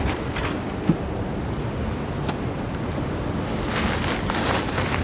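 Wind buffeting the microphone with a steady low rumble and a few light clicks. From about three and a half seconds in, a louder crackling rustle of leaves and twigs takes over as the low shrubs are pushed through.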